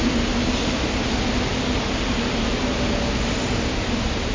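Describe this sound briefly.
R44 subway train of the Staten Island Railway moving slowly along the platform, a loud steady noise of the running train.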